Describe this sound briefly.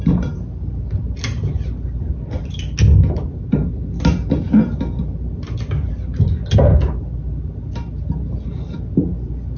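Light handling noise: scattered small clicks, taps and paper rustles as a paper-wrapped stainless steel mason jar is turned and set down on a wooden tabletop and small paper pieces are tucked into place.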